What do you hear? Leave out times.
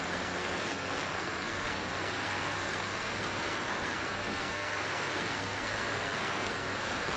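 Suzuki Swift race car at racing speed: its engine running steadily under a loud, constant roar of wind and road noise on a low-mounted onboard microphone.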